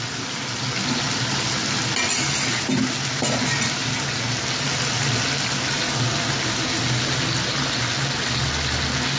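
Masala-coated anchovies sizzling steadily in hot oil on a dosa griddle (tawa), with a few sharp clicks of a steel spatula against the pan between about two and four seconds in.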